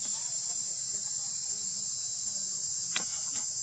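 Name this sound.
insects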